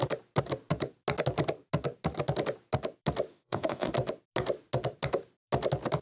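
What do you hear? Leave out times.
Typing on a laptop keyboard: quick runs of sharp key clicks, a few at a time, with short pauses between them.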